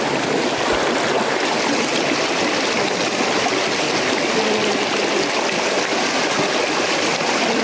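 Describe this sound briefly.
Steady rush of a rocky mountain river flowing over stones.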